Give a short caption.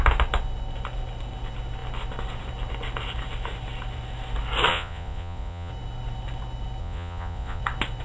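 A sheet of paper being folded and creased by hand close to the microphone: irregular crinkles and clicks over a steady low hum.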